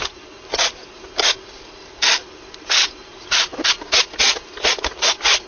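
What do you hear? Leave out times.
Hand screwdriver turning replacement screws into the platter motor's bearing housing of a Technics 1210 turntable.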